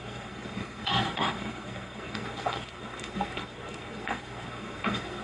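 A handful of faint, separate knocks and small splashes, the clearest about a second in: long green chili peppers dropped into a pot of broth, and a spoon touching the metal pot.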